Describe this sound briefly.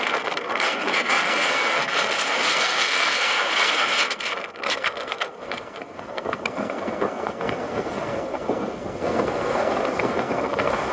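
Diesel site machinery running, with wind on the microphone. Early on, the steady engine note of a site dumper.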